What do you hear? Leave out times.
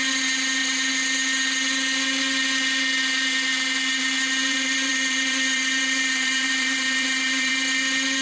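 Dremel 4250 rotary tool running at about 15,000 RPM with a 60° V-bit, milling a thread into aluminium: a steady high-pitched whine that holds unchanged throughout.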